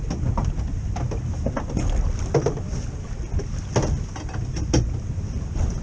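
Wind rumbling on the microphone aboard a small boat on open water, with a few short knocks or splashes, the loudest about four and five seconds in.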